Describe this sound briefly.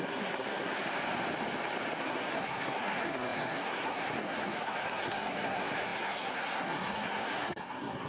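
Shantui DH17 crawler bulldozer working under load as it pushes rock and soil: loud steady diesel running with the steel tracks clanking and a faint squeal.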